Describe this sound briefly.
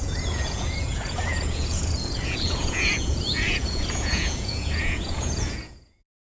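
Nature ambience: a steady, high-pitched insect trill with short bird chirps repeating over it and a low background rumble.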